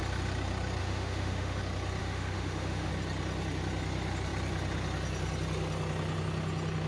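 Swaraj 855 tractor's three-cylinder diesel engine running steadily, heard close up from the driver's seat, as the tractor tows a laser land leveler across the field.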